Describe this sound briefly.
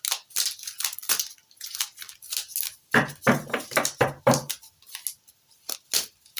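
Tarot cards being shuffled by hand: a run of quick papery flicks and slides.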